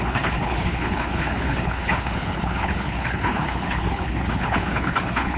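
Kobelco SK200 crawler excavator's diesel engine idling steadily, a low even hum with a few faint ticks scattered through it.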